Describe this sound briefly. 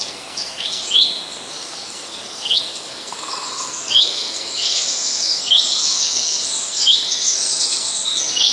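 Small birds chirping.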